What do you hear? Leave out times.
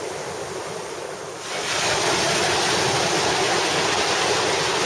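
Small ocean waves breaking and washing through the shallows.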